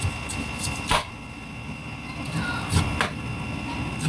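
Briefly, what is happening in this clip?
Knife cutting and prying the rind off a ripe pineapple: a string of irregular crisp cracks and crunches.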